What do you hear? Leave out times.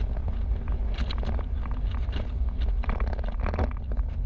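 Wind rumbling and buffeting on the microphone in an open-top convertible at road speed, over the steady hum of the car's engine and tyre noise.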